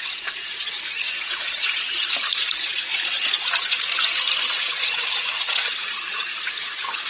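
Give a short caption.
Shallow forest stream trickling and splashing around bare feet and a pot held in the water.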